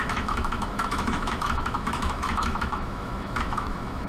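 Computer keyboard keys tapped in an irregular run of light clicks while keyframes are nudged into place.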